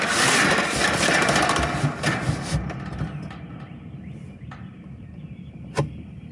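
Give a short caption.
Thunder.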